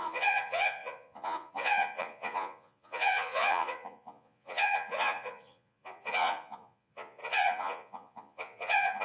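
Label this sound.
chicken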